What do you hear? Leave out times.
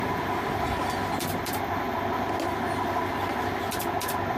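Pneumatic upholstery staple gun firing staples one at a time, short sharp clicks at irregular intervals, as fabric is fastened to a plywood board.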